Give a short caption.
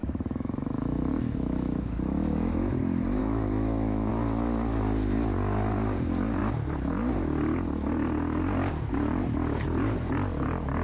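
Gas Gas 350 four-stroke single-cylinder dirt bike being ridden, its engine note rising and falling as the throttle opens and closes, with scattered knocks and rattles.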